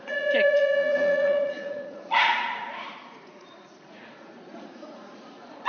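A loud, steady buzzer-like tone sounds for about two seconds, the game's timing signal in an agility Jackpot run. A dog gives a sharp bark just after it stops, and again at the very end.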